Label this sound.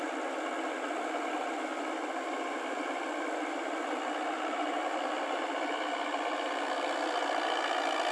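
tractor engine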